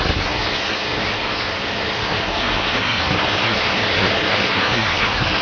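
Strong wind blowing steadily: a continuous hiss with low, gusty buffeting on the microphone.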